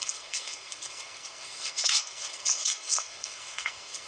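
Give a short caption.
A sheet of origami paper being folded and creased by hand, making scattered crisp crackles and rustles.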